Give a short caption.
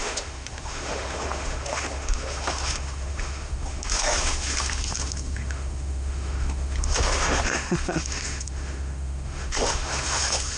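Water sloshing and splashing around a small boat moving along the shore.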